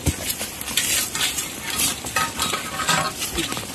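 Rustling and crackling of several people walking in sandals along an overgrown path, feet scuffing the ground and legs brushing through leafy plants, with many small crackles and clicks.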